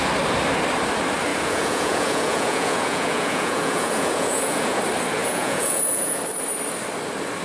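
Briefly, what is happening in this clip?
Electric-hauled passenger train passing close by.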